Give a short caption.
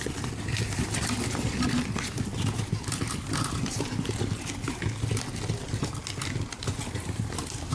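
A crowd of Syrian hamsters scrabbling over one another on newspaper: an irregular patter of small claw clicks and paper rustling.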